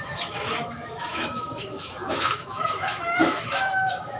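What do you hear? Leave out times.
Chickens clucking on and off, mixed with short scrapes and taps from cement plastering work on a concrete-block window opening.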